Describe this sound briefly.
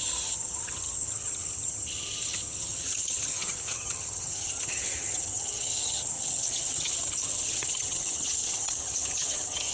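Continuous high-pitched chorus of insects trilling steadily, with scattered rustles and a few sharp clicks.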